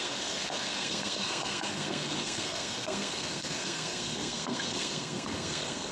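Mutton pieces and garlic paste sizzling in hot oil in a pressure cooker pot, being browned, with a wooden spoon stirring the meat and now and then scraping and knocking against the pot.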